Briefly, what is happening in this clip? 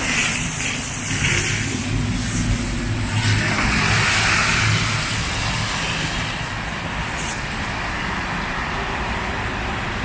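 Street traffic: cars passing.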